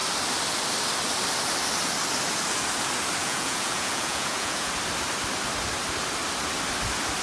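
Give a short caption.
Waterfall cascading over rock ledges and boulders: a steady rush of falling water.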